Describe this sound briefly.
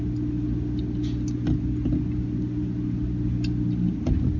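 Steady low electrical hum of aquarium equipment running, with a few faint scattered clicks.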